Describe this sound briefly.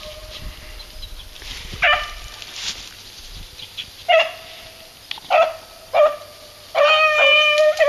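Beagles baying as they run a rabbit, with long drawn-out howling calls.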